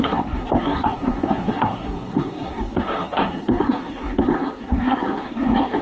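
Utensil clicking and scraping against a plastic mixing bowl as pancake batter is stirred by hand, irregular taps several times a second with one louder knock near the middle. A faint low hum stops about two and a half seconds in.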